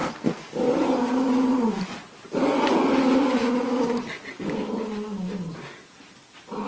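Dogs growling in play during a tug-of-war over a sock between a Doberman puppy and a miniature pinscher: three long growls of a second or two each, each dropping in pitch as it ends.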